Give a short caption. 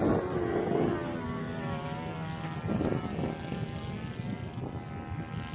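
Engine of an Ultra Stick 60 radio-controlled model airplane running in flight overhead.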